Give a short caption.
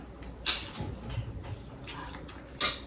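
Close-up chewing of loaded tortilla chips: irregular crunches and wet mouth clicks, a few sharper crunches standing out.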